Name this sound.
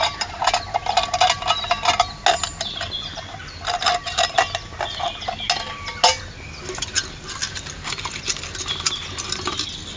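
water pouring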